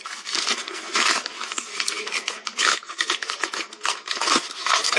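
Irregular clicks and rustles of plastic packaging being handled as a camera's protective housing is taken out of its box.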